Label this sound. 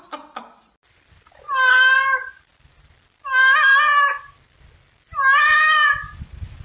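cat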